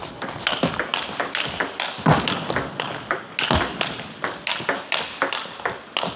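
Table tennis rally: the celluloid ball clicks sharply off the rackets and the table, about three hits a second, one hit louder than the rest about two seconds in.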